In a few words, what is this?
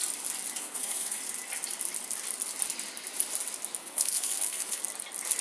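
rustling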